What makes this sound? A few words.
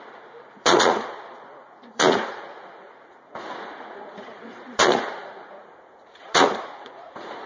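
pistol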